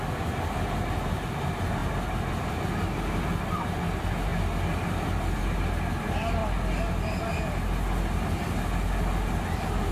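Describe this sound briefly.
VR Dr13 diesel locomotive standing with its diesel engines idling, a steady, even drone. Faint voices are heard over it.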